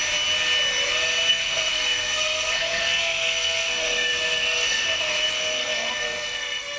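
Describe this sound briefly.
Electric ducted fans of a small VTOL flying-wing drone running at hover power: a steady jet-like whine whose pitch wavers up and down.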